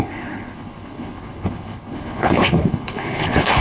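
Packaging being handled as cigarette packs are put down and the next items are picked up: a quiet pause, then a quick run of short rustles, crinkles and knocks in the second half.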